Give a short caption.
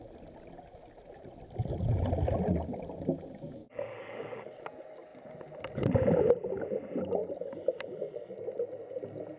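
Scuba regulator breathing recorded underwater.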